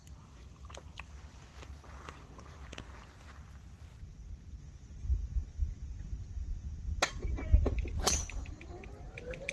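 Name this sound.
golf shot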